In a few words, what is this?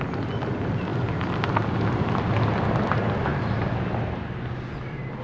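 birds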